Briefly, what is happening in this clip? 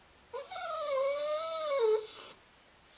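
Cairn Terrier whining with her stuffed toy hedgehog in her mouth.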